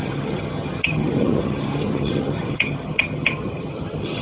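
A cricket chirping in short single chirps at irregular intervals, about five in all, over a steady high-pitched hum.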